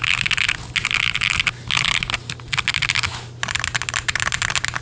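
Fast typing on a Nightowl60 mechanical keyboard built with factory-lubed HMX FJ400 linear switches, an FR4 plate, 70A o-ring mounting and GMK keycaps. The keystrokes come in about five quick runs of dense clacks, each under a second, with short pauses between them.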